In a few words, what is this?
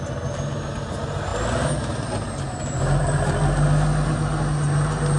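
truck engine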